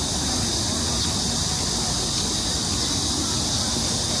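Steady high buzz of summer cicadas over a low rumble of street traffic.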